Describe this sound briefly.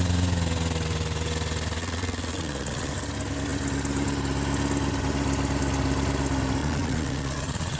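A 2001 Triumph TT600's fuel-injected inline-four engine idling.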